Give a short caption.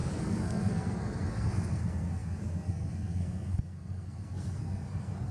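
Steady low rumble with a hum, with no animal calls standing out.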